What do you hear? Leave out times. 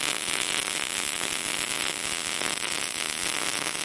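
Short-circuit MIG welding arc on 10-gauge material at 17.5 volts and 200 inches a minute wire feed, giving a steady, fast, even crackle as the wire shorts into the puddle.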